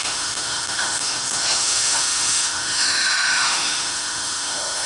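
A few light clicks of utensils on a plate at the counter during the first second and a half, then a short hiss about three seconds in.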